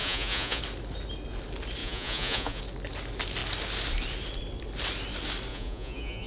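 Intermittent rustling in leaf litter or undergrowth, coming in swishes every second or two, with a few faint short high chirps.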